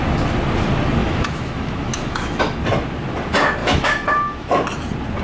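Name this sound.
dishes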